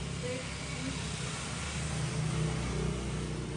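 Motor vehicle engine running, a steady low rumble with no sharp events.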